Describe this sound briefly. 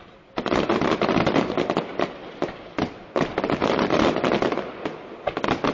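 Aerial fireworks display by the Di Candia pyrotechnics firm: a rapid barrage of shell bursts and crackle.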